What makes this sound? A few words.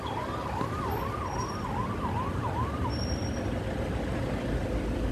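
siren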